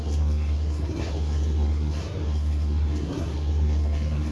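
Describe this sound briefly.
Indian Railways LHB passenger coaches rolling slowly past on the platform line.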